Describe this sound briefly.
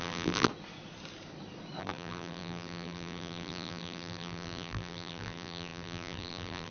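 Large firecrackers going off.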